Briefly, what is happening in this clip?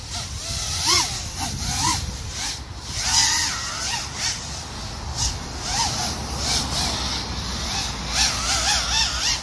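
FPV racing drone's motors whining in the air, the pitch swooping up and down again and again as the throttle changes, over a low rumble of wind on the microphone.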